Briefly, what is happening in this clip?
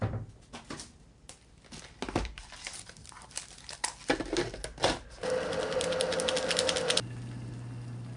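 A few sharp clicks of a fork against a plate.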